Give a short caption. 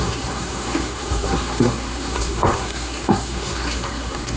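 A fork clinking and scraping against a stainless steel pan as sausages are lifted out of the peppers and oil: a scattering of short sharp clinks.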